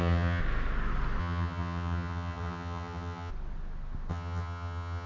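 Low rumble of a car rolling slowly, with a passing car swishing by at the start and fading away.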